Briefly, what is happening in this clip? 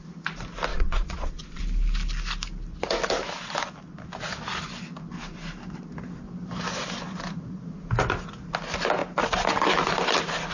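Hard plastic toy rifle parts being handled and fitted together: scattered clicks, knocks and rustling scrapes of plastic at an irregular pace, over a faint steady low hum.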